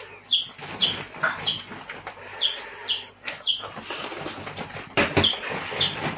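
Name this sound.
bird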